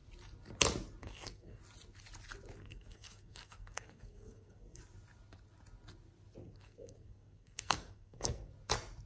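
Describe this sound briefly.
Hands squishing, stretching and pressing thick glossy slime, making irregular sticky clicks and pops.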